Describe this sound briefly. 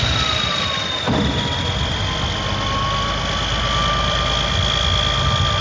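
1990 Freightliner tandem-axle dump truck's diesel engine running, with a high whine from the hydraulic pump as the dump bed is raised and lowered.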